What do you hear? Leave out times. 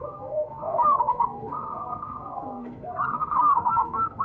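Zebra dove cooing: a steady run of stuttering, trilled coo phrases.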